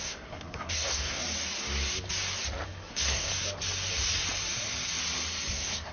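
Air-fed paint spray gun hissing as it sprays flat black paint, in long bursts broken by short pauses where the trigger is let go, about half a second in, around two and a half seconds in, and briefly a few more times.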